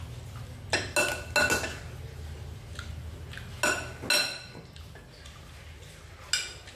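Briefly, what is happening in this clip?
Metal spoon clinking against ceramic bowls while salad is scooped. About ten sharp clinks, each with a brief ring, come in small clusters.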